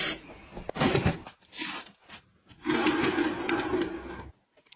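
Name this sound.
spray can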